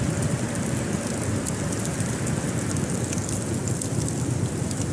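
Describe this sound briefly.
Fireplace fire crackling: frequent small sharp pops and snaps over a steady low rushing noise.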